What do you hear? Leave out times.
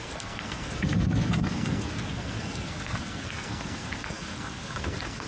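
Steady rain falling into puddles.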